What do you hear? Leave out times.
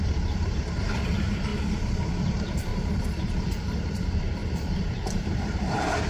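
Car engine idling: a steady low hum, heard from inside a car.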